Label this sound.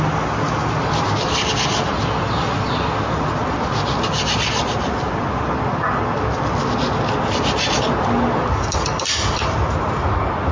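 scraping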